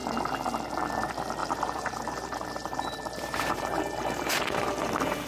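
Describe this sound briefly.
Vegetable soup boiling in a cast iron pot, a steady crackly bubbling.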